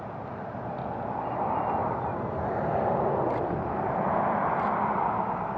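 A vehicle passing by, its tyre and engine noise swelling over a couple of seconds and then fading.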